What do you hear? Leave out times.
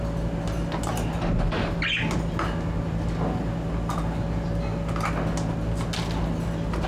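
Budgies bathing in a shallow plastic tub of water.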